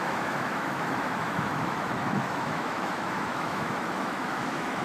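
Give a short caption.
Steady hum of road traffic.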